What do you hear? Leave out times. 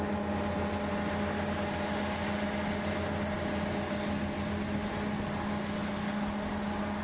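Diesel locomotive engine running steadily under load as it hauls a train past and away.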